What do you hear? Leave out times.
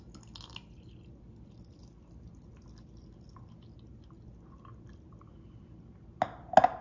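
Milk tea poured from a glass pitcher over ice cubes and tapioca pearls in a glass tumbler.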